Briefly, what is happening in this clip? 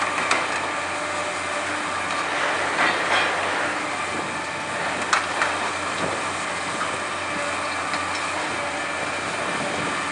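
Hitachi ZX870LCH-5 demolition excavator running steadily under load, engine and hydraulics droning with a pitched whine that comes and goes. Scattered sharp metal clanks and crunches as its Verachtert VT 60 shear works scrap steel and debris.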